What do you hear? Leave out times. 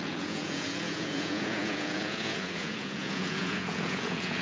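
Motocross dirt bike engines revving hard and easing off as riders pass over the track, the pitch rising and falling with each throttle change.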